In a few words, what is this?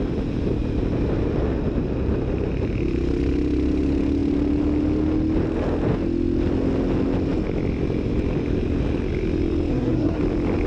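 motorcycle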